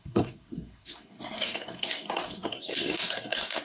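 Paper crinkling and rustling with a quick run of small clicks, as paper is handled and fitted over the end of a cardboard tube with a rubber band. It gets busier about a second in.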